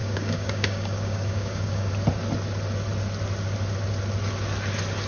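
Masala curry simmering and sizzling in a steel kadai on a gas stove, over a steady low hum, with a few short sharp ticks in the first half.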